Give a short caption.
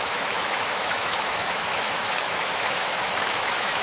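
Steady rain falling: an even hiss with scattered individual drops ticking through it.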